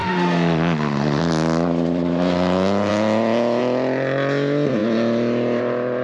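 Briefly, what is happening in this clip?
Rally car engine coming off the throttle into a hairpin, its note falling as it slows.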